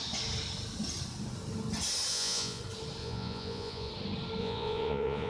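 Paper-pulp egg tray forming machine running with a steady hum and low mechanical rumble. A short burst of air hiss comes under half a second in, and a louder hiss lasting under a second comes a little over one and a half seconds in.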